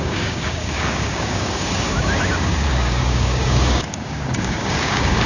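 Pickup truck driving through a flooded ford: the rush and splash of its bow wave and spray over the low rumble of its engine, breaking off for a moment a little past three and a half seconds in and building again towards the end.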